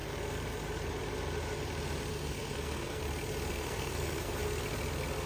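Tractor engine driving a wheat thresher, running steadily under load.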